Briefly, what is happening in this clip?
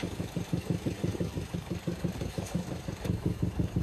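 A sailing yacht's small inboard engine running at a steady low speed, heard loudly through the open cockpit floor hatch, with an even, regular beat.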